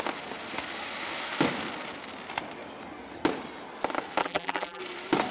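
Aerial fireworks shells bursting with sharp booms about every two seconds, four in all. Between them comes a rapid crackle of many small pops from crackling stars.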